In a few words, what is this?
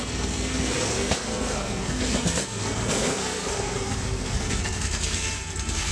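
car engine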